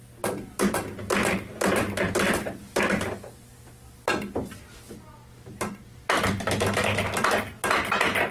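Pool balls clacking on a pool table: the cue striking the cue ball and balls knocking into one another, in several runs of sharp clicks.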